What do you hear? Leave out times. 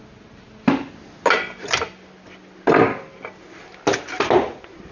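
Hand tools clinking and knocking on metal.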